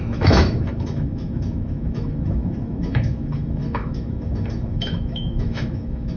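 Small clicks and clinks of hand tools and metal parts being fitted on a chainsaw under reassembly, with one loud, sharp clink about half a second in.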